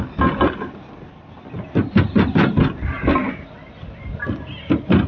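Hands slapping and pressing oiled paratha dough flat on a steel table: a run of short, soft slaps, several in quick succession about two to three seconds in and a couple more near the end.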